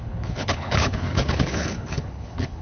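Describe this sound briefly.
Scissors slicing along the packing tape on a cardboard shipping box: an uneven run of scrapes and clicks.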